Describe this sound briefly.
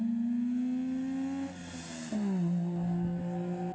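Wartburg 353 rally car's three-cylinder two-stroke engine accelerating hard past.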